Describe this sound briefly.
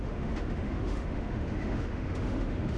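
BMW 325i E30's 2.5-litre straight-six engine running hard on a rally stage, with tyre and road noise, heard from inside the car at a steady level.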